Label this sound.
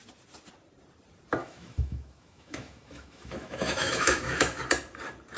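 lathe tool rest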